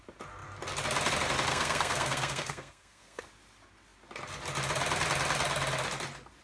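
Electric domestic sewing machine stitching through a thick padded mat in two runs of about two seconds each, with a short pause between them while the fabric is repositioned.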